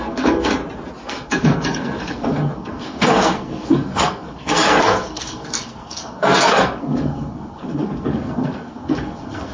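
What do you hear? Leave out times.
A string of irregular knocks and clunks, about ten in all.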